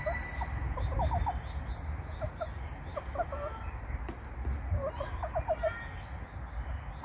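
Chickens clucking softly in short runs of quick notes, a few seconds apart, over a steady low rumble.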